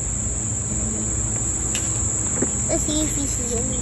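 A steady, unbroken high-pitched chorus of singing insects, with a low steady hum underneath.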